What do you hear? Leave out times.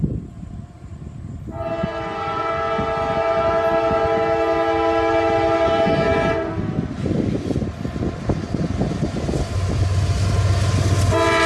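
Norfolk Southern diesel freight locomotive's multi-chime air horn sounding two long blasts.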